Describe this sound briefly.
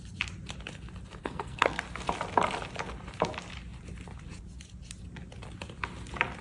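Reformed gym chalk blocks being crushed by hand in a plastic tub: crisp crunching and crumbling as the triangles break down into crumbs and powder.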